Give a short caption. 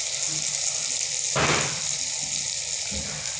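Hot oil sizzling steadily in a kadhai as two rice-flour anarse deep-fry.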